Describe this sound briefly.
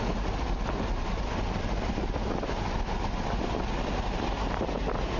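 Steady road and wind noise inside a car cruising at highway speed.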